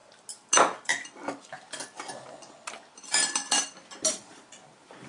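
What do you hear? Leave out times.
Scattered, irregular clinks of a spoon and ceramic plate being handled on a high-chair tray.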